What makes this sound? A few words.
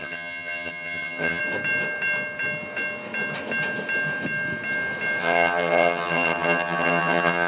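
level crossing bell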